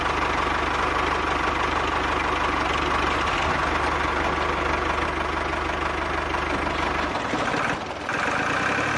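Mini model tractor's engine sound running steadily with a fast, even knock. The sound changes about seven seconds in and dips briefly a moment later.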